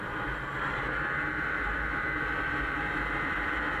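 1996 Arctic Cat Bear Cat 340 snowmobile's two-stroke engine running under way across a frozen pond. Its note rises a little about a second in and then holds steady.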